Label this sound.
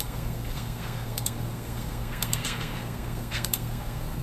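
computer mouse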